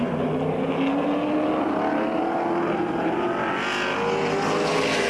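Late model stock car V8 engines running on the track, their pitch rising slowly as the cars speed up, with a growing rush of noise in the second half.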